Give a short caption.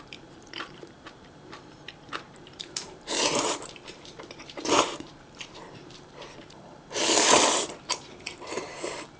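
Close-miked eating sounds: a mouth chewing and crunching spicy cabbage kimchi and ramen noodles, a steady run of small wet clicks and crunches.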